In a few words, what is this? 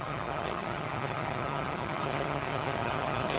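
train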